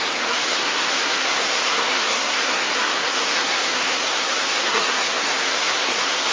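A steady, even hiss, with a small click near the end.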